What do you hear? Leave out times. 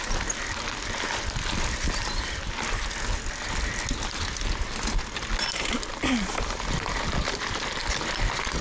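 Mountain bike ridden along a cross-country trail: tyres rolling over rough ground and the bike rattling and knocking over bumps, with steady wind rumble on an onboard microphone.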